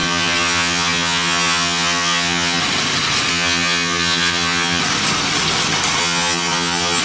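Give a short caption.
N-scale model trains running.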